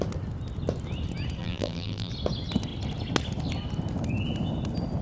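Wood fire crackling in an open stone hearth, scattered sharp pops and clicks, with birds chirping in the background.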